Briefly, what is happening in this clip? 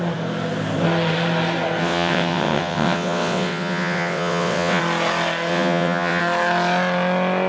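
Historic rally car engine under hard acceleration.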